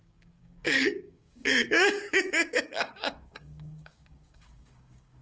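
A man laughing: one short burst about a second in, then a run of quick pitched laughs lasting about a second and a half.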